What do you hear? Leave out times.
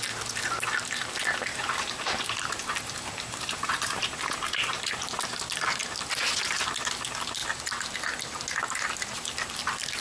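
Miniature pinscher chewing and gnawing on a piece of raw chicken, a steady run of irregular short clicks and smacks from its jaws.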